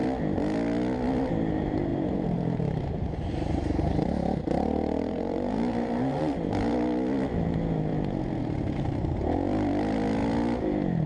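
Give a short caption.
Motocross bike engine under hard riding, the revs climbing and dropping again and again as the rider accelerates, shifts and backs off around the dirt track.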